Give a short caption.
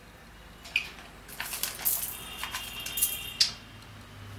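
African grey parrot squeaking, clicking and whistling.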